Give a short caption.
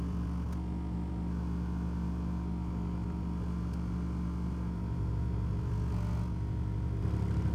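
12-inch Timpano TPT-2500 subwoofer playing a steady, loud low bass test tone, driven near its 1,250 W RMS rating during a five-minute power-handling test that leaves the voice coil hot.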